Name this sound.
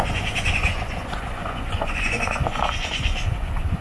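animal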